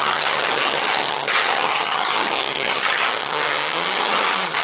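Rally car's engine driven hard on a gravel stage, the pitch rising and falling through the revs, with a clear rev-up and drop near the end. Sharp cracks and pops sound over it, most of them in the first second and a half.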